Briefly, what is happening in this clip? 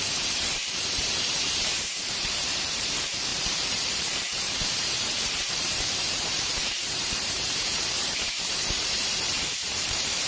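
Godworker 6080 mini fiber laser cutter cutting 1.2 mm copper sheet, with a steady hiss from the cutting head's assist gas.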